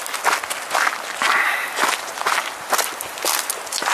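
Footsteps crunching on a gravelly dirt path, a steady walking pace of about two steps a second.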